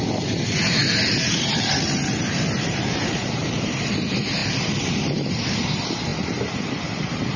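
Steady city street traffic noise, louder for a moment as a vehicle passes about a second in.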